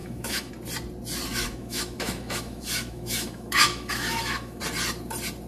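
Dry brown sugar being stirred and scraped around a nonstick frying pan with a spatula: a rasping scrape repeated about three strokes a second, as the sugar heats to caramelize.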